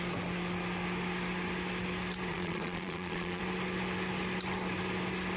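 Truck engine and road noise heard from inside the moving cab: a steady, even hum with a constant rushing noise and a few light clicks and rattles.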